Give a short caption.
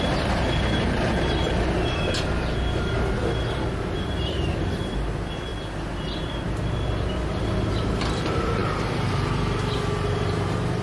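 Steady low rumble of a motor vehicle's engine.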